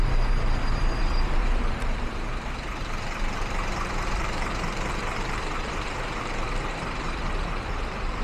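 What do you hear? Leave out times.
Road traffic on a wet city street: a steady low engine rumble over a hiss of tyres and rain.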